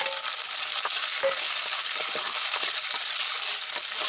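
Sliced shallots sizzling steadily in hot oil in an earthenware pot, stirred with a wooden spatula, with a few light knocks of the spatula against the pot.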